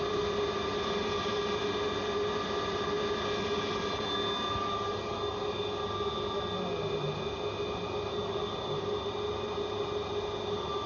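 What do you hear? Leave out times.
CNC lathe running with a steady mechanical whine from its spindle drive while a turning tool cuts a steel bar held between chuck and tailstock centre.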